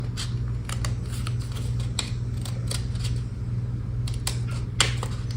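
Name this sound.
scissors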